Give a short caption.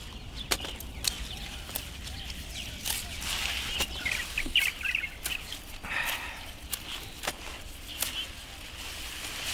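Small birds chirping and twittering in bursts, over sharp snaps and leaf rustling as broad bean pods are picked off the plants by hand.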